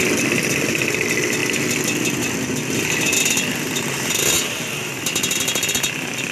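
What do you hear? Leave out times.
Many small motorcycle engines running together as a stream of bikes rides slowly past, a dense rapid chatter with pitches rising and falling as riders rev.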